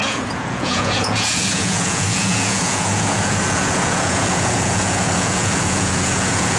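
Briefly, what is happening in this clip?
1971 Pontiac LeMans Sport's 400 cubic-inch V8 with four-barrel carburettor and dual exhaust being started.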